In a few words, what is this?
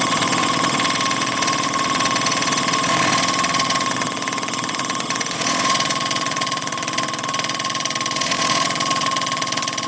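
power hammer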